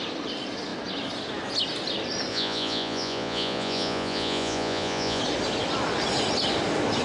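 Small birds chirping again and again over steady city street noise, which slowly grows louder toward the end.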